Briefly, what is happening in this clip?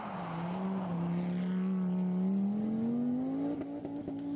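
Rally car engines revving hard past the camera, one car after another: the pitch climbs and drops repeatedly as they accelerate, shift and brake for the corners. The sound changes abruptly a couple of times where one car's pass cuts to the next.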